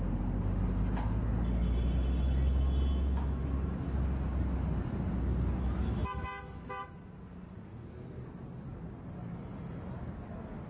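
City street traffic with a vehicle engine rumbling low at close range, then a car horn sounding two short toots in quick succession about six and a half seconds in; afterwards the rumble falls away to a general street hum.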